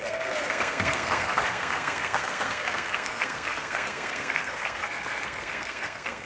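Audience applauding, starting suddenly and slowly tapering off toward the end.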